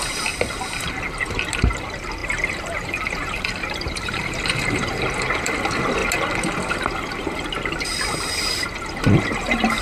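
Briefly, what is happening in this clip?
Underwater sound through a camera housing.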